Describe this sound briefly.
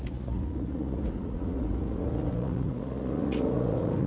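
Aston Martin Vantage's 4.0-litre twin-turbo V8 running under way, its revs climbing and falling back several times as it accelerates and eases off.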